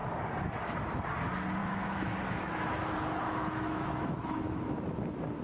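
Wind blowing hard across the microphone, with a motor vehicle's steady hum coming in about one and a half seconds in and fading out near the end.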